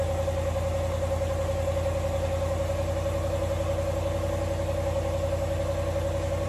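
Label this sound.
truck exhaust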